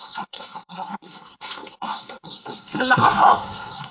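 Chickens clucking: a run of short, faint clucks, then a louder, longer call about three seconds in.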